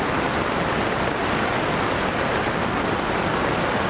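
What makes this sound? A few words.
wind noise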